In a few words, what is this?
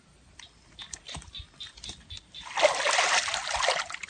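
fish splashing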